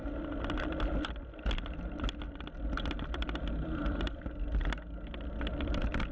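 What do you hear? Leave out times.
Mountain bike riding down a trail, heard from a GoPro mounted on the bike or rider. Wind buffets the microphone with a heavy rumble, and tyres, chain and frame rattle and click over rough ground.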